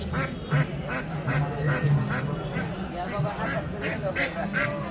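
Ducks quacking in a rapid, repeated series, about two to three quacks a second, over the chatter of a crowd.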